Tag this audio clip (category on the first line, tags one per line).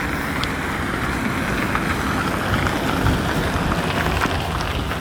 Soundscapes > Urban
car
tampere
vehicle